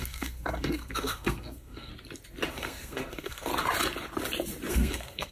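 A man biting into and chewing a pastrami burger close to the microphone: faint, irregular mouth clicks and smacks, with a soft low thump about four and a half seconds in.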